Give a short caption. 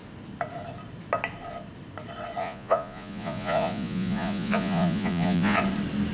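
Frying pan of hot olive oil giving a few light ticks and pops.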